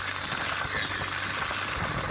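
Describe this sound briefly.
Motorcycle engine running steadily while riding along, under a rush of wind over the microphone.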